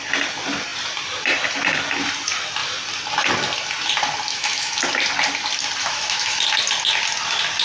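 Hot oil in an aluminium kadai sizzling and crackling as onion pieces and garlic are dropped in, with sharp spits each time more goes into the pan.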